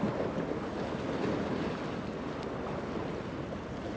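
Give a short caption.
Waves and wash on the water, with wind buffeting the microphone.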